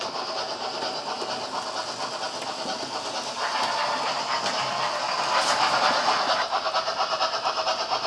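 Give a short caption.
Model train running on the layout: the wheels of a string of tank wagons clicking and rattling over the track with the whir of a model locomotive's motor.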